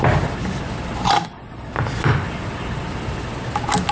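A few sharp metallic clicks and light scrapes from a 1948 Singer 201-2 sewing machine as its chrome slide plate is pushed open and a bobbin is set into the rotary hook's bobbin case.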